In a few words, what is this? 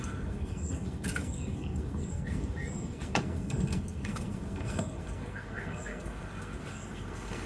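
bird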